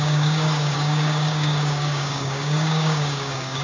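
Battery-powered electric motor and gear mechanism of a 1950s–60s W-Toys tin candy vending machine bank running, a steady hum, as the coin-operated clown mechanism goes through its candy-delivery cycle.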